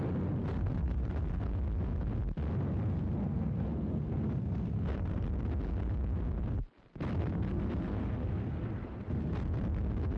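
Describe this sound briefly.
Battle noise.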